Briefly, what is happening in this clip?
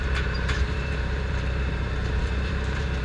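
Bulldozer's diesel engine running steadily, heard from inside the caged operator's cab, with scattered rattles and clicks.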